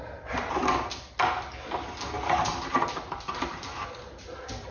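Pencil scratching on wood as a circle is traced around a guide, with scattered small knocks of the wood and guide being handled; the sharpest knock comes about one and a half seconds in.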